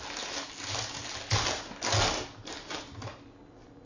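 A foil trading-card pack wrapper being torn open and crinkled by hand: a run of crackling rustles, loudest twice around the middle.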